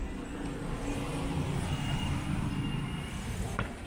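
A car drives past close by in street traffic; its engine and tyre noise swells and then fades. A single sharp click comes near the end.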